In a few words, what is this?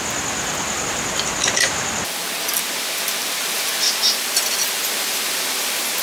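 ambience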